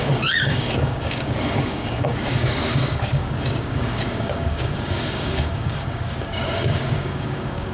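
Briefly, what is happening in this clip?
Clicks, taps and scrapes of a metal fire-extinguisher mounting bracket and its coarse-threaded screws being handled and fitted into drywall.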